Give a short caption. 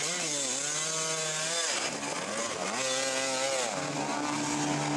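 Dirt-bike engines revving hard under load on a steep climb, the pitch swinging up and down again and again.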